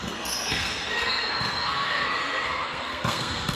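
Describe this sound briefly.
Volleyball being struck during a rally, a few sharp hits of hand and forearm on the ball.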